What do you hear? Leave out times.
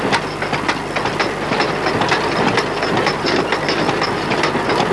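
Loaded coal hopper wagons rolling past at close range, their wheels clicking over the rail joints in a steady, fast clickety-clack over a continuous rumble and rattle.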